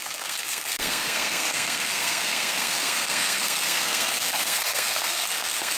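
Sliced onions in a soy sauce and mirin sauce simmering in a frying pan: a steady bubbling sizzle with a few small pops, a little louder from about half a second in.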